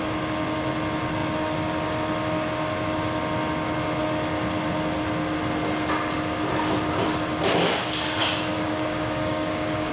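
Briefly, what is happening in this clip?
Steady electrical hum with several faint steady tones from a running induction heater rig heating a can of water.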